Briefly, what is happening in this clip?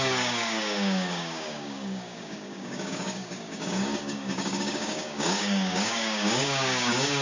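Yamaha F1ZR's two-stroke single-cylinder engine being revved by hand in repeated throttle blips.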